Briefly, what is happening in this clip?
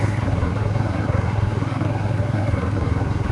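Gator utility vehicle's engine running steadily with a low drone while driving along.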